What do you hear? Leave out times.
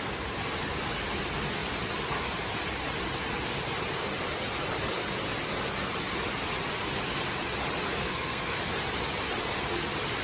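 Heavy rain pouring steadily, a dense even hiss.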